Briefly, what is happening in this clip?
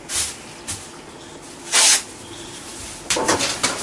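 Plastic masking film (a masker with tape) rustling and crinkling in short, irregular bursts as it is handled and pressed onto the wall.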